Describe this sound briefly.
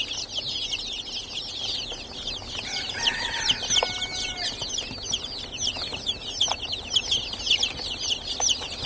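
A crowd of ten-day-old Rhode Island Red chicks peeping continuously in rapid, high cheeps.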